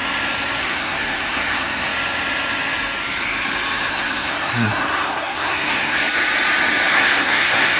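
Heat gun blowing hot air, a steady hiss with a faint whine, heating a lump of vinyl filler so that it sets all the way through. It cuts off suddenly near the end.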